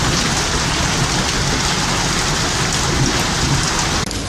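Heavy rain falling steadily on a flooded street, a dense even hiss of drops. About four seconds in it drops abruptly to a quieter, duller rain hiss.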